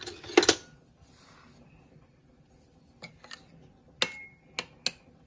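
A metal spoon clinking against a soup bowl: a handful of sharp, separate clinks in the second half, one of them ringing briefly. A short clatter comes near the start, as the spoon is picked up.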